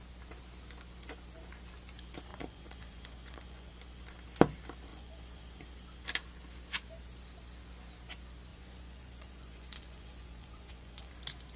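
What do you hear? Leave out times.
Plastic leg parts of a Master Grade Gundam AGE-2 model kit clicking and snapping as they are handled and pressed together.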